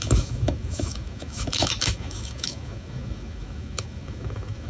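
Paper sticker being pressed and smoothed onto a planner page by hand: a few light clicks and taps of fingers on paper, the loudest pair about two seconds in, otherwise quiet.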